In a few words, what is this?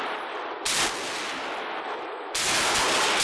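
rifle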